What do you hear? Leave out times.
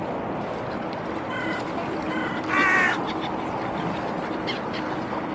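Gulls calling: a few short, harsh calls.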